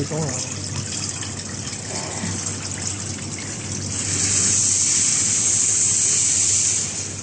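Steady hum of a chain link fence making machine in the workshop, with a loud hiss rising about four seconds in and fading about three seconds later.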